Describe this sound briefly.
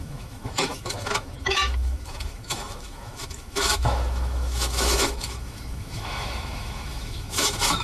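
Old, rusty exhaust pipe under a VW Caddy van being twisted and worked loose by hand: metal rubbing and scraping, with a few sharp clanks.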